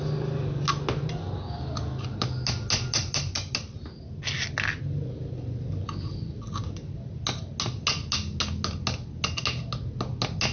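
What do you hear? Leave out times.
Quick runs of sharp metallic clicks and taps as small metal fittings on a pressure-washer pump's valve housings are handled and screwed together, coming in several clusters.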